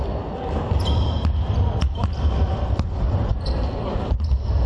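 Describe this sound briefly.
Several basketballs bouncing on a wooden court floor, irregular knocks overlapping from different balls, with short sneaker squeaks and a steady low rumble under them.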